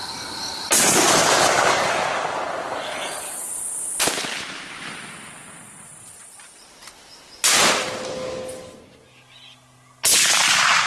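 Four hunting-rifle shots at chital deer, the first about a second in and the rest roughly every three seconds. Each is a sudden crack followed by a rolling echo that fades over a second or two; the second shot's echo is the shortest.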